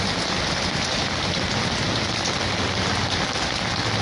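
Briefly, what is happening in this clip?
Steady rain falling: an even hiss dotted with many separate drop ticks.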